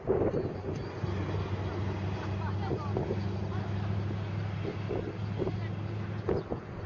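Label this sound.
wind noise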